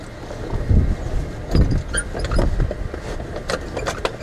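Handling noise in a small plane's cockpit as a headset is fitted and adjusted: several dull low thumps and sharp clicks and rattles over a steady low rumble.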